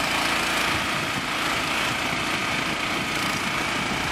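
Engine of a small wooden motorboat running steadily under way, with wind and water rushing past the hull.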